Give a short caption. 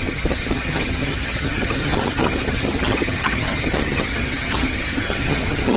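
Mountain bike riding fast down dirt forest singletrack: tyres rolling over dirt and leaf litter, with frequent clicks and knocks from the bike over roots and bumps, and wind buffeting the microphone.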